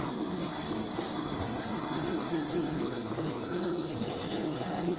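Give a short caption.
Bombardier Flexity 2 light rail tram rolling into the station close by. There is a steady hum, a high whine that falls slightly in pitch, and a running rumble that grows gradually louder as the tram comes alongside.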